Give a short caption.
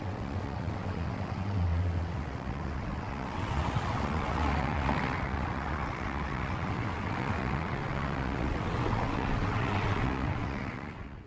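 Steady street traffic noise.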